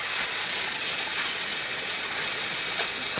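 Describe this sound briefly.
Steady hiss.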